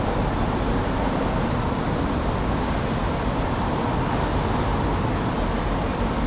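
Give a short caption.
Steady road traffic noise, with cars and other vehicles passing along the street.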